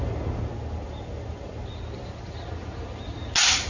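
A spring-powered air-cocking toy pistol fires once, about three and a half seconds in: a single sharp pop as the spring piston slams forward and launches a tsuzumi (drum-shaped) pellet.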